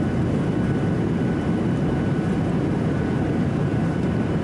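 Jet airliner cabin noise: a steady engine-and-air rumble, with a faint steady whine above it.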